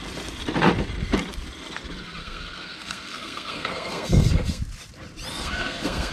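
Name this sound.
RC car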